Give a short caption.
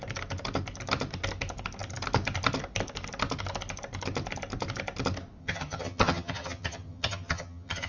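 Continuous typing on an NMB RT-8255C+ keyboard with clicky Hi-Tek Space Invaders switches: a fast stream of soft, high-pitched clicks from the switches' plastic click mechanism, broken by a few brief pauses.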